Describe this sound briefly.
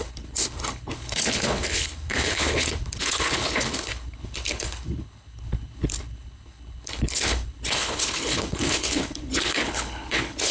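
Plastic packaging crinkling and being torn open by hand, in irregular bursts with short pauses.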